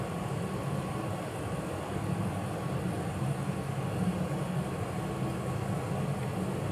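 Steady low background hum with no distinct events, and a faint thin steady tone higher up.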